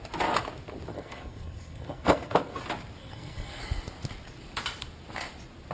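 Handling noise as cables and plugs are unplugged and moved: a few light, separate clicks and knocks, the sharpest about two seconds in.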